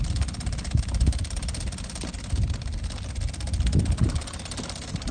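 Nosedragger aircraft tug's motor running steadily as it moves a light plane by its nose wheel, with irregular low thumps over it.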